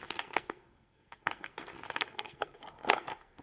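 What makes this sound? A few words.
plastic pouch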